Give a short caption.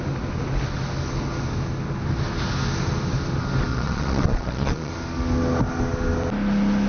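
Mercury outboard motor running at cruising speed, with the wake rushing behind the boat.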